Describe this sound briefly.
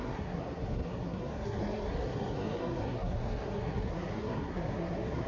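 Sea surf breaking and washing up a pebble beach in a steady rush, with wind buffeting the microphone.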